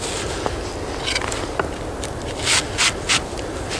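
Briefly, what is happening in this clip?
Dry curly wood shavings rustling and scraping as a gloved hand stuffs them into the split top of a Swedish torch log.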